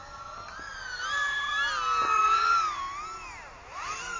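FPV racing quadcopters' brushless motors whining, the pitch sliding up and down with throttle. More than one whine is heard at once, loudest a little past the middle.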